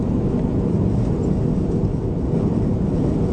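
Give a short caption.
Steady cabin roar of an Airbus A320-232 in descent, the drone of its IAE V2500 turbofan engines mixed with airflow over the fuselage, heard from a window seat behind the wing.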